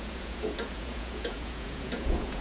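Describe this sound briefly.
Gilt brass eight-day fusee skeleton clock with a scissor escapement, ticking softly.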